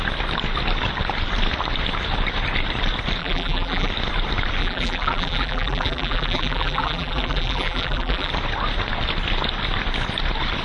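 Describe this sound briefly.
A steady, even rushing noise with no voice or tune.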